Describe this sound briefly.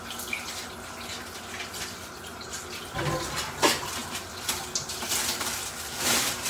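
Kitchen tap water splashing into a sink in spurts while cuttlefish are cleaned under it, with scattered knocks and clatters.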